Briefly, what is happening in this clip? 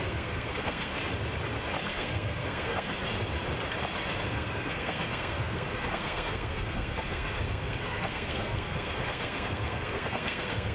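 A freight train of tank cars rolling past, its wheels clacking in a steady rhythm over the rail joints under a continuous rumble.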